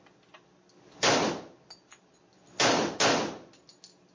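Three pistol shots from an FXH-45 Moxie .45 ACP 1911 echo in an indoor range: one about a second in, then two close together about a second and a half later. Spent brass casings clink between the shots.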